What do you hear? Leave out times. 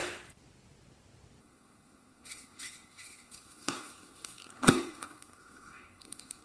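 Hands handling small plastic containers and tinsel shreds.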